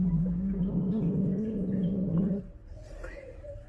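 Ginger cat growling low and steady around a feather toy held in its mouth, a possessive growl guarding the toy from its owner; the growl wavers slightly and breaks off about two and a half seconds in.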